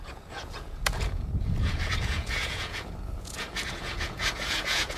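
Model-airplane servos whirring and rasping in short bursts as the control surfaces are moved from the transmitter, in two spells, the second near the end, over a low wind rumble on the microphone.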